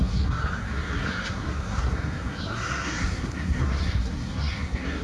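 Crows cawing: several separate harsh calls over a steady low rumble.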